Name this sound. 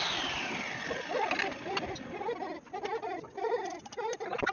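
circular saw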